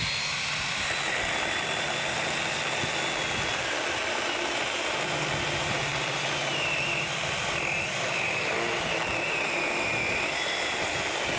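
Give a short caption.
Goxawee 4-inch mini cordless electric chainsaw cutting through a log, its motor whine sagging in pitch under load.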